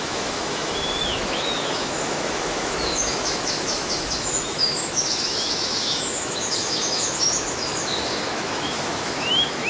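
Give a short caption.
Outdoor ambience.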